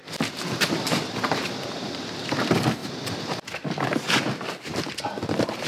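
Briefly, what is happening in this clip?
Bags and boxes of camping gear being lifted and packed into a minivan's cargo area.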